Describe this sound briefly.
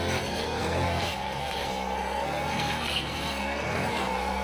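Backpack brush cutter's small petrol engine running under load, its pitch rising and falling with the throttle, with the blade hitting tough, wiry fern stems and brush.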